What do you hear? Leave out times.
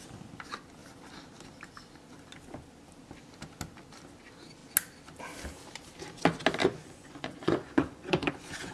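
Light plastic clicks, knocks and rattles from a Samsung dishwasher's black plastic base cover as it is handled and fitted back into place.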